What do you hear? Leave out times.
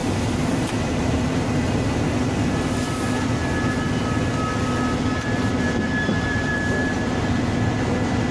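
Powder packaging machine running while a bag fills at its spout: a steady loud mechanical noise with a constant low hum.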